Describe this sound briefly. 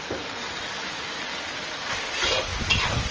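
Blended dried-chilli sambal paste sizzling in oil in a metal wok.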